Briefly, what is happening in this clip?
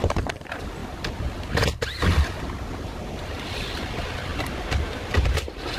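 Wind buffeting the microphone in irregular gusts, with several louder surges and brief dropouts.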